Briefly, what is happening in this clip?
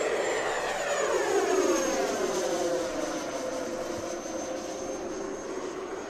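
E-flite Viper 90mm electric ducted-fan jet flying past with a high fan whine.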